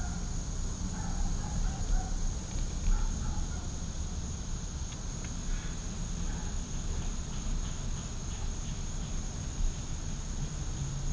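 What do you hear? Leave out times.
Outdoor background.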